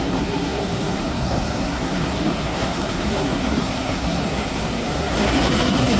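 Steady rush of a waterfall and river rapids, an even hiss that gets louder and brighter about five seconds in.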